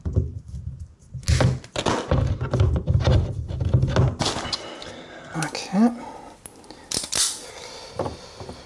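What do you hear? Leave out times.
Electrical cable being cut and stripped by hand.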